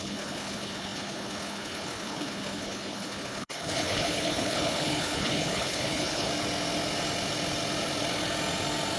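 CNC router running while cutting a board panel: a steady machine whir with a steady hum. It briefly cuts out about three and a half seconds in and comes back louder.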